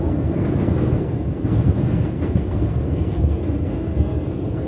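New York City subway car running on the track, heard from inside the car: a steady low rumble of wheels on the rails with rattling, and a few clacks around two seconds in.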